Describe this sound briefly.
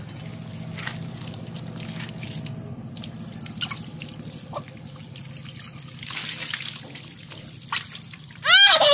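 Water pouring, trickling and splashing over a baby monkey being bathed, over a low steady hum.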